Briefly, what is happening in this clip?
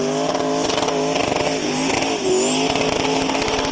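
Twin-turbocharged and supercharged Audi burnout car doing a burnout. The engine is held at high revs, dipping and climbing back again and again, while the spinning tyres squeal in stretches.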